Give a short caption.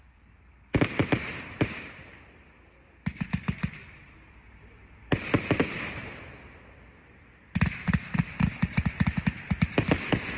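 Consumer fireworks cake (multi-shot battery) firing in volleys: quick runs of sharp shots with a hiss running under them, broken by short pauses.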